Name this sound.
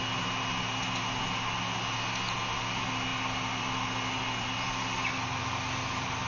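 hum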